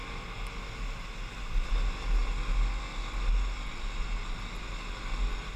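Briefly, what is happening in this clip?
Kawasaki KLX 250's single-cylinder four-stroke engine running under way, its pitch repeatedly rising and falling with the throttle, over a steady low rumble of wind on the microphone.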